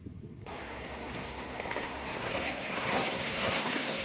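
From about half a second in, the rush of a downhill mountain bike rolling past over grass and dirt, mixed with wind on the microphone. It builds to its loudest a little past the middle as the bike goes by.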